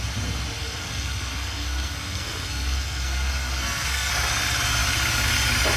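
Steady low mechanical hum, joined about three and a half seconds in by a rushing hiss that grows louder.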